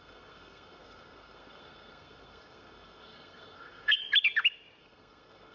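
Bulbul giving one loud, quick burst of six or so bubbling notes, about half a second long, a little after three and a half seconds in.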